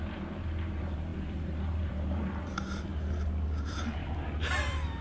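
Spitfire's piston aero engine giving a low, steady drone as the plane flies past. A short breathy vocal sound comes near the end.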